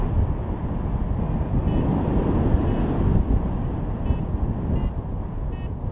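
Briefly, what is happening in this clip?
Wind rushing over the microphone of a paraglider pilot's action camera in flight.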